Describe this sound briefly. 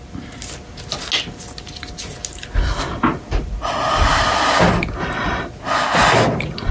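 Breath blown through a plastic straw onto wet acrylic paint, pushing it out into a bloom.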